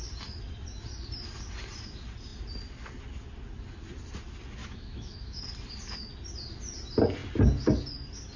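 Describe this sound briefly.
A small bird chirping in repeated short, falling notes.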